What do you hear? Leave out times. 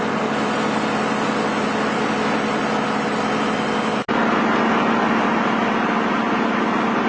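Excavator engine running steadily at idle.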